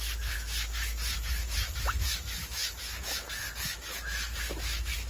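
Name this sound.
scrubbing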